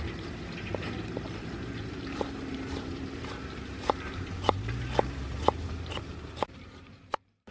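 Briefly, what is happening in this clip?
Kitchen knife chopping on a thick wooden cutting board while slicing bell pepper and carrots: sharp, irregular knocks of the blade hitting the wood, some in quick runs.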